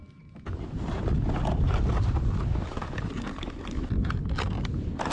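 Wind buffeting the camera microphone in a steady low rumble, with crinkling and clicking of a plastic lure packet being handled and a louder rustle near the end.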